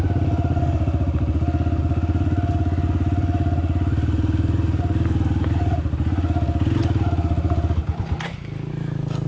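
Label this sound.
motorcycle engine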